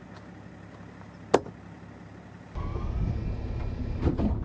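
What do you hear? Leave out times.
A few sharp single knocks.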